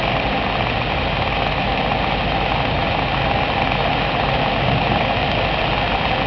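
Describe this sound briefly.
Steady rush of moving air with a faint low hum beneath it, even and unchanging.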